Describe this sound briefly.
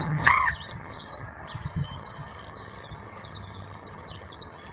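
Birds calling.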